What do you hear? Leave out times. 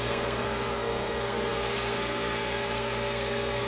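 Lacquer spray rig in use: its motor runs with a steady hum while the hose-fed spray gun hisses as lacquer is sprayed, the hiss breaking off briefly several times as the trigger is released.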